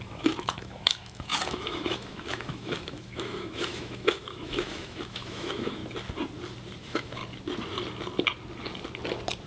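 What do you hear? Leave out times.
Close-up eating sounds: biting into a crispy fried chicken sandwich and chewing French fries, with irregular crunches, clicks and wet chewing sounds.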